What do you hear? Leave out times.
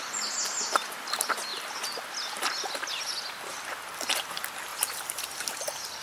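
Icelandic horse slurping and sucking duckweed off a pond's surface, a run of irregular small wet clicks and splashes from its muzzle in the water.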